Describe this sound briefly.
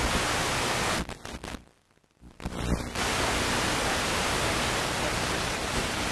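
Loud steady static hiss from an unrecorded stretch of videotape.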